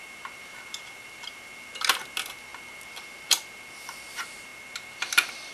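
Scattered sharp clicks and taps of a be quiet! Shadow Rock 2 CPU cooler's mounting screws and nuts knocking against the cooler and motherboard while they are fiddled into line to start the first screw.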